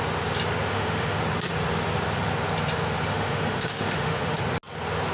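Soft handling sounds of cooked basmati rice being spread into a large aluminium pot: a few faint light clicks over a steady low hum. The sound cuts out briefly about four and a half seconds in.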